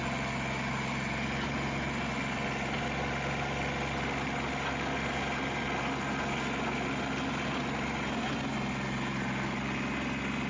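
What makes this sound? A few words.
tractor engine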